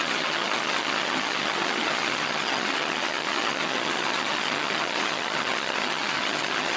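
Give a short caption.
A rain-swollen, muddy stream in flood.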